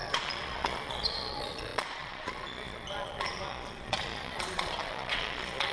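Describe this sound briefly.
A badminton rally on a hardwood gym floor: a quick run of sharp smacks of racket strings on the shuttlecock, with short high squeaks of court shoes as the players move and lunge, over the murmur of watching spectators.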